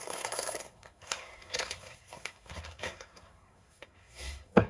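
A paper coffee-bean bag crinkling, followed by scattered light clicks and taps and one sharp knock near the end.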